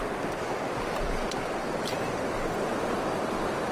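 Sea water lapping around a small boat, with wind rumbling on the microphone. Two faint ticks about one and a half seconds in, half a second apart.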